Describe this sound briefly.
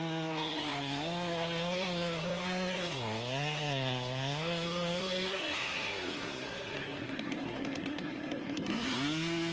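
Two-stroke chainsaws cutting firewood logs.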